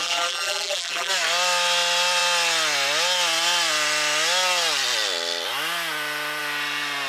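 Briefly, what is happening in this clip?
Large Husqvarna two-stroke chainsaw running at high revs while cutting into a big tree trunk.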